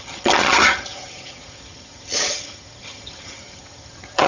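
Gear being set down on a desk: a soft thump and rustle of a fabric backpack about half a second in, a fainter rustle a little past two seconds, and a sharper knock that dies away quickly near the end.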